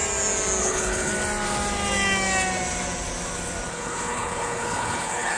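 Several radio-controlled warbird model planes flying past, their propeller motors droning together as several tones at once that slide down in pitch as the planes pass.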